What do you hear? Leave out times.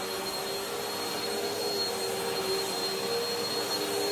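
Bissell upright vacuum cleaner running over a rug, a steady motor whine whose pitch wavers slightly as the head is pushed back and forth.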